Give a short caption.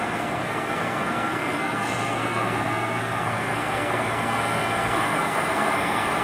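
XPT diesel power car running at a standstill.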